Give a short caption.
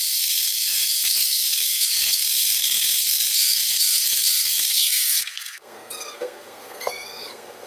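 Angle grinder with a sanding disc grinding rust off a cast-iron car brake disc.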